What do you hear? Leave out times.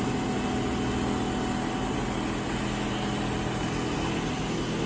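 D&S Quicksilver automatic car wash running.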